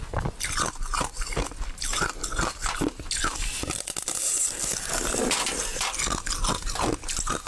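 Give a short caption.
Thin sheet ice being bitten and chewed close to the microphone: a dense, continuous run of crisp cracks and crunches.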